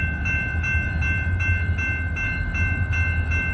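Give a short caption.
BNSF diesel locomotive's air horn.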